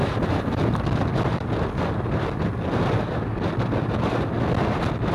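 Wind buffeting the microphone of a camera mounted on a moving vehicle, over steady road and traffic noise.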